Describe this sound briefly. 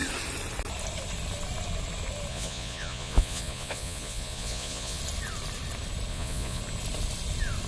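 Palm fruit fritter batter frying in hot soybean oil in an iron karai.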